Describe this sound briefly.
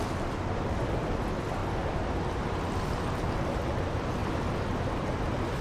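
Steady rushing of water and wind with a low rumble as a large river cruise motor ship passes close by.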